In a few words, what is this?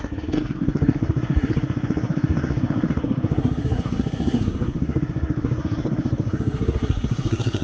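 dirt bike engine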